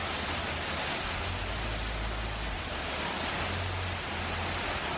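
Open-sided safari truck on the move: a steady low engine and road rumble under a loud rushing of wind and tyre noise.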